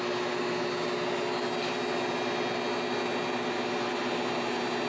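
Steady hum and air hiss of room equipment and ventilation, with a low steady tone under it and no change in level.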